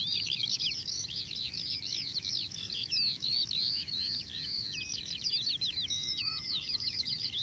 Higham Saltings, Gravesend, UK - Skylarks on Higham Saltings
Skylarks, flies, frogs, and general atmosphere on Higham Saltings, Kent, UK.